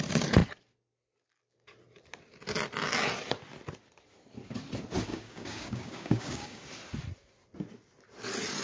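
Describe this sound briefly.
Cardboard shipping box being torn open by hand: packing tape and cardboard ripping in several long tears.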